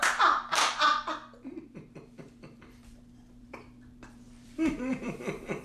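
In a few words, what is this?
laughter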